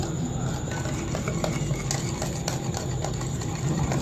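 Wire whisk stirring flour into a whisked egg-and-sugar batter in a bowl, with light irregular clicks of the whisk against the bowl over a low steady hum. One sharper click comes near the end.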